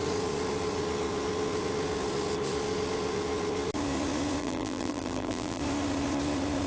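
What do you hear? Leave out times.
Compressed-air spray gun hissing steadily as it sprays the pine frame.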